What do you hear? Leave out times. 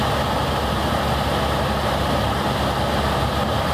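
Helicopter engine and rotor noise heard from inside the cabin in flight, a loud, unchanging drone with a low hum beneath it.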